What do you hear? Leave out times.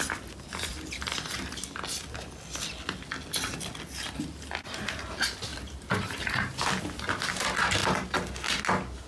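Hands pressing a soft PVC bath mat's suction cups down onto a wet bathtub floor.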